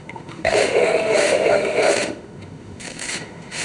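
A taster slurping red wine, drawing air through it in the mouth to aerate it: one loud, gurgling slurp of about a second and a half, then two short, quieter ones near the end.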